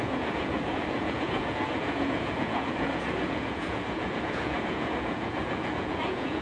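Steady running noise inside a Toei 10-000 series subway car: a dense rumble of wheels on rail with a faint steady hum underneath.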